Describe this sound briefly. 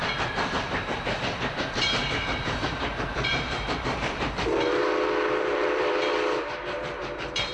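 Southern Railway 630, a 2-8-0 steam locomotive, working steadily with rhythmic exhaust chuffs while its chime whistle sounds the grade-crossing signal: long, long, short, long.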